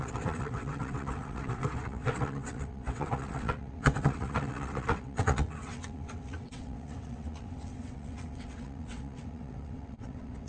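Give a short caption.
Kitchen handling sounds: a spoon stirring and tapping in a small cup, with scattered clinks and knocks of utensils against a steel bowl and a steel counter, over a steady low hum.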